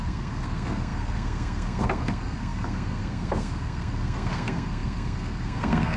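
Wooden roof trusses knocking and clattering as they are shifted by hand on a stack, a handful of separate wood-on-wood knocks over a steady low rumble.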